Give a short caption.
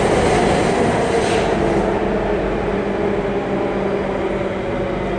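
Metro train running through a tunnel, heard from inside the carriage: a steady rumble of wheels on rails under a hum of the motors.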